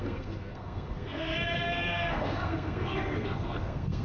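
A single long, flat-pitched shouted call lasting about a second, held on one note, in the middle, from someone on a football pitch, with scattered distant shouts around it.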